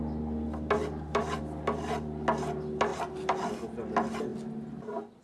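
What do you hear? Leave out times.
Flax being scutched: a wooden scutching knife beats the fibres against an upright wooden scutching board.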